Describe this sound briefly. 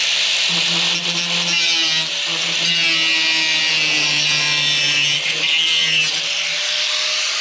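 Angle grinder cutting through corrugated metal roofing sheet.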